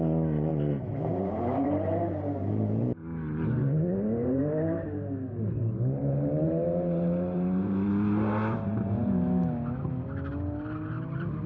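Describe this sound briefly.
Renault Mégane RS's turbocharged four-cylinder engine revving hard, its pitch climbing and dropping again and again through gear changes and corners, with tyres squealing at times. The sound jumps abruptly several times as the view cuts between trackside positions.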